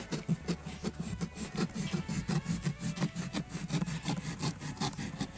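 Fast back-and-forth scraping on a cardboard box, several short rough strokes a second.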